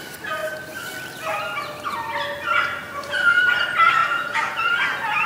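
A pack of rabbit hounds baying together while running a rabbit, many overlapping drawn-out calls that grow louder in the second half.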